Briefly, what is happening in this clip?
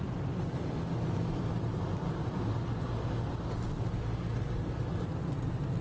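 Steady road and engine noise heard inside a car moving at motorway speed: a constant low rumble with tyre noise.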